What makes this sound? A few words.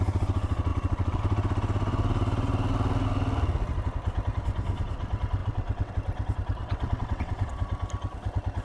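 motorcycle engine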